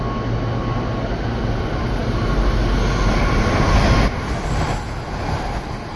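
An E7 series Shinkansen passing at high speed with a dense rushing noise. The noise builds to a peak about four seconds in, drops abruptly, then goes on as a lower, steady rush while the long train runs by.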